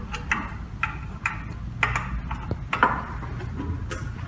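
Light clicks and metallic ticks at uneven intervals from a Phillips screwdriver working the screws out of the back panel of a Rockwell hardness tester.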